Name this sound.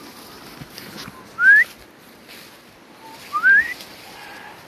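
whistle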